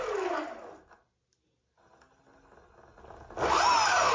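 Belt-driven brushless motors of an electric skateboard, run by a Flipsky dual FSESC 6.6 speed controller, spinning the wheels in a bench test: a whine that falls in pitch as the motors slow and fades out about a second in. A second run starts a little after three and a half seconds, its whine rising quickly and then falling again.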